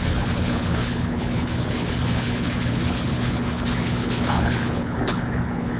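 Green abrasive pad scrubbed quickly back and forth along a steel air rifle barrel, polishing it bare and shiny to prepare it for bluing. The repeated strokes stop about four and a half seconds in, over a steady low hum.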